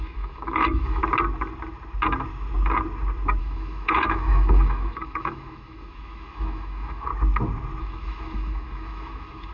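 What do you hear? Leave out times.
Wind gusting over the microphone of a camera mounted on top of a powered parachute's mast, coming in low gusts.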